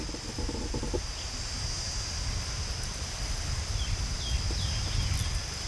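Stone roller grinding wet masala paste on a flat stone grinding slab: a low, uneven rumble of stone working over stone. A steady high insect drone runs underneath, and a bird chirps a few times about three and a half to four and a half seconds in.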